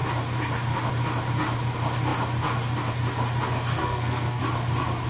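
Puppies pawing and mouthing at toys on a carpet: faint, irregular scratching and rubbing over a steady low hum.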